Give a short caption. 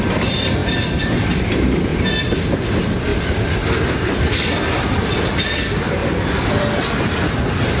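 Freight cars (boxcars and tank cars) rolling past: a steady rumble of steel wheels on rail with clicks over the rail joints, and brief high wheel squeals now and then.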